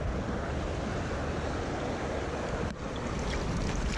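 River water rushing and splashing right at the microphone, a steady rough wash, with a short sharp click about three seconds in.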